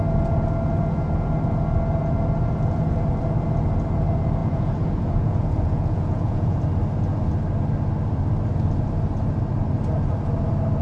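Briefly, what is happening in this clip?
Mercedes-Benz O405NÜ bus under way, its engine and drivetrain running steadily as a strong low hum.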